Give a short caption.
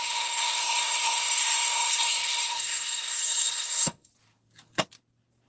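Cordless compact router running and cutting a slot in a hardwood cutting board.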